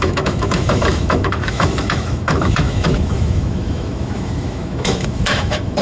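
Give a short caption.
Scattered light clicks and knocks of stiff electrical wires and metal parts being handled and fitted into a two-pole breaker in a residential breaker panel.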